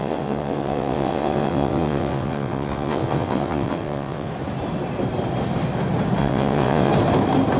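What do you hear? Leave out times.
MBTA Orange Line subway train passing close by, with scattered wheel clicks over the rails.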